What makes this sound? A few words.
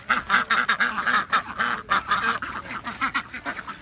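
duck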